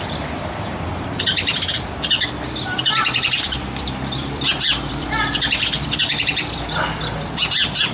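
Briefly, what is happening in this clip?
Small songbirds chirping.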